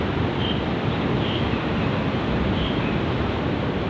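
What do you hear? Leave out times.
Steady rush of a shallow river running over rocks and small rapids, with a few short, faint high chirps scattered through it.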